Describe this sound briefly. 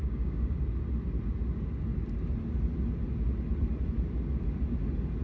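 Cabin rumble of a Boeing 737-800 rolling out on the runway after landing, heard from a window seat over the wing: its CFM56-7B engines and the wheels on the tarmac make a steady low rumble.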